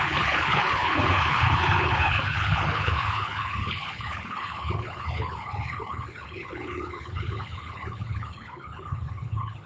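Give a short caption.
Water pouring in a steady stream from a plastic basin into the narrow mouth of a one-litre plastic bottle, splashing and gurgling as the bottle fills.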